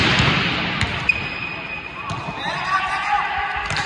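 A volleyball struck hard with a loud bang right at the start, echoing through a large indoor sports hall, followed by a lighter click about a second in and a sharp smack just after. Voices call out near the end.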